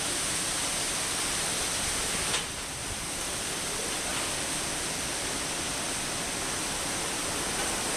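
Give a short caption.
Typhoon Haiyan's wind and heavy rain, a loud, steady rush of noise.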